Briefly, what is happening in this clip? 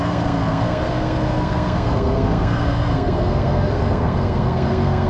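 A 360 sprint car's V8 racing engine heard from the cockpit, running hard at race speed.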